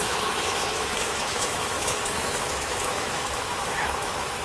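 Chakli deep frying in hot oil, sizzling and bubbling steadily, with a brief louder hiss at the start as another chakli is slipped into the oil.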